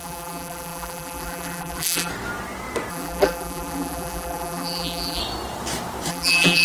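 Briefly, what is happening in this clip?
A chisel tapping and clicking on hoop pine kumiko strips held in a cutting jig, cleaning the waste out of the sawn joints: a few scattered sharp clicks.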